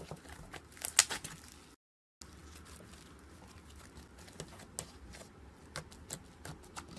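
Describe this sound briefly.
Hands squishing, stretching and tearing thick slime: a steady run of faint crackles, small pops and sticky tearing sounds.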